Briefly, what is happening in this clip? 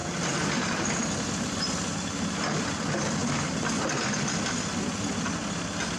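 Komatsu PC200 hydraulic excavator's diesel engine running steadily as it digs, with a few short knocks of the bucket against rock.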